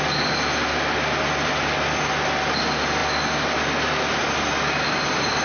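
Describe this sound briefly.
Rotary bottle washing machine running.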